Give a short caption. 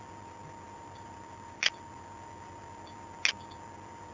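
Computer mouse clicking.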